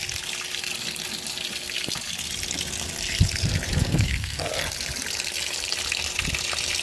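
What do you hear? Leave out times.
Whirlpool Cabrio top-load washer filling for a deep-water cycle: a steady stream of water pouring from the fill spout into the tub of clothes and water.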